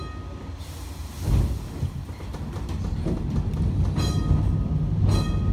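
W class electric tram running along the track, with a low running rumble that grows louder through the second half. Three sharp, ringing metallic clanks come from the wheels on the rails: one at the start, two more about three and a half and four and a half seconds in.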